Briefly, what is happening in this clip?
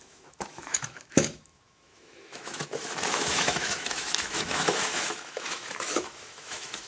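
Crumpled brown packing paper and tissue paper being rummaged through and pulled out of a cardboard box: loud bouts of crinkling and crushing.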